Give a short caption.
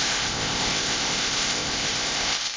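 Loud rushing of a car driving through heavy rain, tyres on a streaming wet road and rain on the bodywork, heard inside the car.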